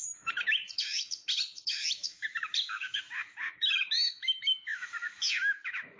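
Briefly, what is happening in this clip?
Chestnut-capped thrush (anis kembang) singing a fast, continuous stream of varied chirps, trills and whistles.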